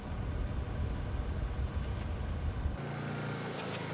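Motor vehicle running: a heavy low rumble that changes abruptly about three seconds in to a steadier, lower-level engine hum.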